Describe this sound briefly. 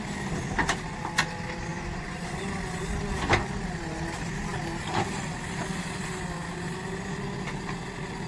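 JCB 3DX backhoe loader's diesel engine running steadily while the backhoe digs.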